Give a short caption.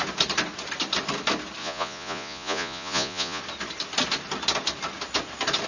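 Rain falling, with a dense run of sharp, irregular drop taps over a steady hiss.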